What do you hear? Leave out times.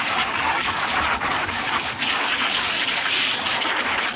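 Steady rushing of wind and road noise while riding a Suzuki scooter along a city road, with a few brief clicks and knocks on the microphone.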